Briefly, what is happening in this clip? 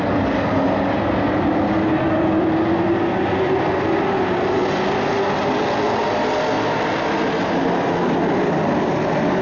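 A pack of dirt-track racing trucks running at speed: several engines blend into one loud, steady drone whose pitch rises and falls slowly.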